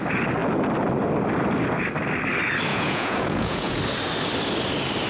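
Wind rushing and buffeting over a helmet-mounted camera's microphone during a skydive, loud and steady, turning hissier about two and a half seconds in.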